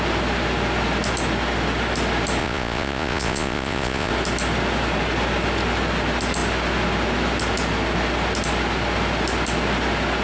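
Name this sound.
computer mouse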